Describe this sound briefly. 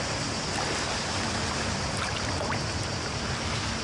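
Steady wash of calm sea water lapping and sloshing close to the microphone, with a few small splashes, over a faint low hum.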